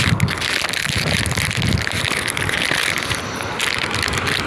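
Crackling, rustling handling noise from a phone being carried by someone walking, with many irregular scrapes and clicks and a low rumble in the first second.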